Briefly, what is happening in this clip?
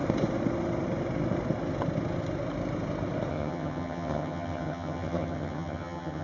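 Several small-engined rental go-karts pulling away and running around the track together, a blend of engine notes that rise and fall as they accelerate and pass.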